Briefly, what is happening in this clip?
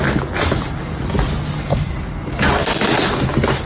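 Large cardboard firework assortment box being handled on a table.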